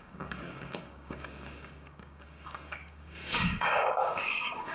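Handling noise as small LEGO minifigures are moved by hand on a hard floor: a few faint clicks and taps, then a louder rustling scrape about three and a half seconds in.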